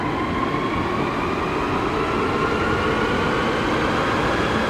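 Automotive wind tunnel running up to speed: a steady rush of air with a whine that rises slowly in pitch as the flow builds.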